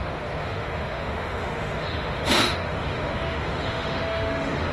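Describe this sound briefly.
A train running.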